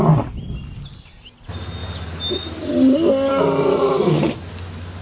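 A big cat's growling roars: a short call right at the start, then, after an abrupt cut to a steady low hum, a longer run of pitched roaring calls that stops suddenly about two-thirds through.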